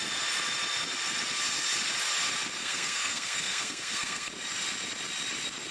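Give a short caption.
DR class 232 'Ludmilla' diesel locomotive working hard as it pulls the train away, heard from a coach behind it: a steady engine sound with a high whistling whine that climbs slowly in pitch as the train gathers speed, mixed with wheel and rail noise.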